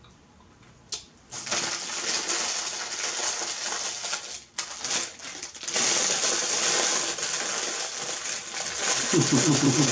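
A thin clear plastic bag being crumpled and handled, a dense crinkling that starts about one and a half seconds in and breaks off briefly around the middle. A voice sounds near the end.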